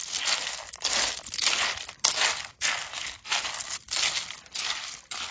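Cooked clam shells clattering and scraping against a metal wok as they are stirred with a bamboo stick, in repeated crunchy strokes about twice a second.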